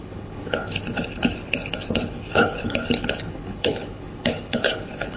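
Metal teaspoon stirring a thick mix of shampoo, body wash and salt in a small glass bowl, scraping and clinking against the glass with short ringing chimes. The stirring starts about a second in and goes in irregular strokes.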